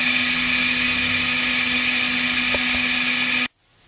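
Dremel Digilab 3D45 3D printer humming steadily, with a thin steady whine above the hum, cutting off abruptly near the end.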